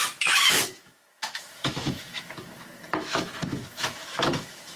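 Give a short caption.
Oriented strand board floor panels scraping and rubbing against each other and the floor as they are slid and pushed into place, in several bursts of scraping with short knocks between them.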